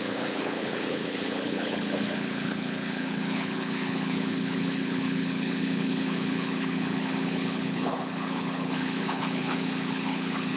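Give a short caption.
Pressure washer running steadily: a motor hum under the hiss of the water jet spraying on metal.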